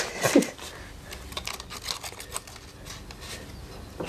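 Reel blades of an ATCO Balmoral cylinder mower turned slowly by hand past the bedknife on a strip of test paper: paper rustling and scraping with light clicks, and a short metallic ring about four seconds in. The blunt reel is barely cutting the paper.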